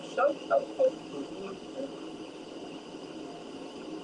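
A woman's voice, a few short mumbled syllables in the first second, then quiet room tone with a faint steady hiss.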